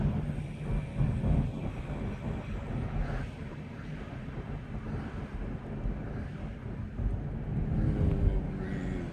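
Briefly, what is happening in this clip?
Low engine and tyre rumble inside the cabin of a moving car.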